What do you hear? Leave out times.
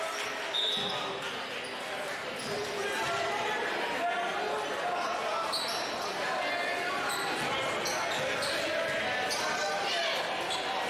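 A basketball dribbled on a hardwood gym floor during play, with sharp bounces over steady crowd chatter echoing in a large gymnasium.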